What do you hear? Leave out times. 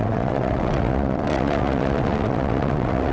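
Suzuki DR-Z400's single-cylinder four-stroke engine running under way, mixed with loud wind rush over the helmet-mounted camera.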